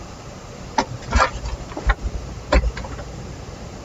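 A few light knocks and taps as a steam iron is picked up and set down on a wool pressing mat, two of them with a dull thud.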